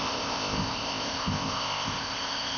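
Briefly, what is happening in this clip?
High-velocity pet dryer blowing air through its hose and nozzle, a steady rushing noise. It was switched on at its lowest setting.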